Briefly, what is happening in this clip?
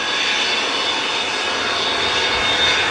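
Boeing 737-200's Pratt & Whitney JT8D turbofans running at taxi power: a steady roar with high, steady whining tones.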